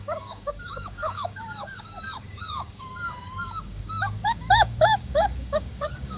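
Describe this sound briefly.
Black and Tan Coonhound puppies whining and yipping in many short, high-pitched cries.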